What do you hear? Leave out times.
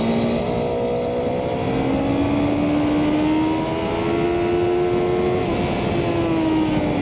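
Racing motorcycle engine at high revs on track, heard close from a camera mounted low on the bike.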